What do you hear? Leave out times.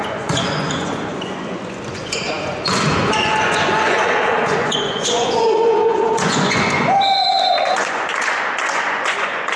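Live volleyball in a reverberant sports hall.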